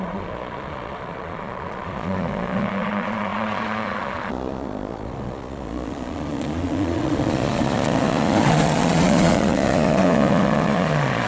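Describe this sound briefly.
Jaguar cars driving past and accelerating away along a country road, their engine notes rising as they pull off, heard in several short clips that cut abruptly from one to the next.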